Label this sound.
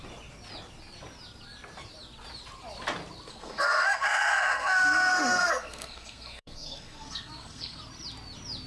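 rooster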